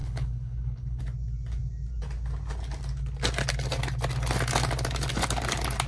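A foil blind bag being crinkled and torn open by hand: a dense crackle that starts about three and a half seconds in, over a steady low hum.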